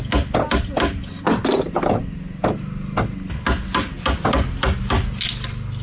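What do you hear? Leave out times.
Hammer striking a wood chisel to chop out a notch in an 8x8 cm timber post.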